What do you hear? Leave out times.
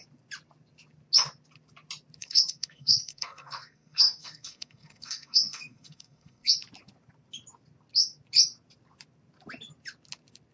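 Baby parrots in a nest bowl chirping.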